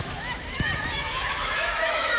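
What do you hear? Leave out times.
Indoor volleyball rally in an echoing gymnasium: the ball being struck and players shouting calls to each other.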